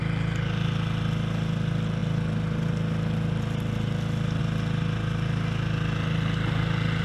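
4 hp Mercury outboard motor running steadily at low cruising throttle, pushing the canoe along.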